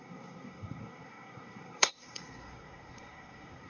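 A single shot from a sub-12 ft-lb air rifle about two seconds in: one sharp crack, followed by a fainter knock about a third of a second later.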